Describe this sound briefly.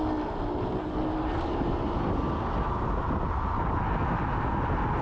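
Wind buffeting the microphone while riding.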